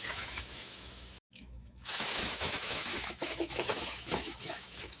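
Thin plastic shopping bag rustling and crinkling as a hand rummages inside it, with a short silent break about one and a half seconds in.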